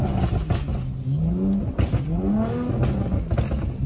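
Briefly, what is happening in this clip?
Car engine revving hard over and over, its pitch climbing and dropping again and again, as the car slides on unplowed snow.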